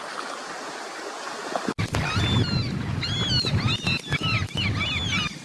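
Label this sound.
birds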